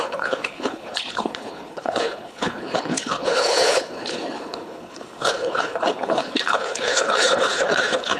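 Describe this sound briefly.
Close-miked mouth sounds of a person eating spicy jhol momo: chewing and lip smacking, broken by short sharp sniffs and breaths.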